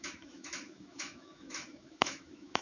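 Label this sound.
clicks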